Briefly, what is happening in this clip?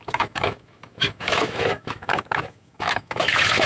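Muddy water and small fish poured from a cut plastic-bottle trap into an aluminium basin.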